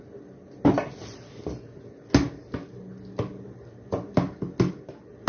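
Kitchen utensils knocking and clattering against cookware in about fifteen sharp, uneven hits.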